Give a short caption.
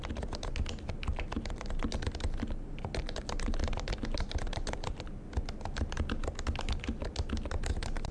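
Fast continuous typing on an HHKB Professional 2 keyboard with Topre switches lubed with Krytox 205g2 and Permatex-lubed stabilizers: a dense stream of keystrokes with a few brief pauses.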